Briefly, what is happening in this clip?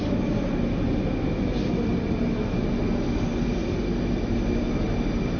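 Moscow metro train running through a tunnel, heard inside the carriage.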